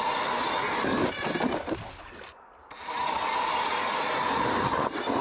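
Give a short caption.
StrikeMaster battery-powered electric ice auger drilling through lake ice: the motor's whine and the blades grinding ice chips. It runs in two spells.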